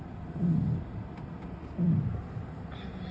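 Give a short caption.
Car windshield wipers sweeping in the rain.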